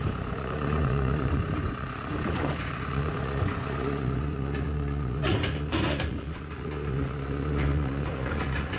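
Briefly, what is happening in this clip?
An engine running steadily at a low, even speed.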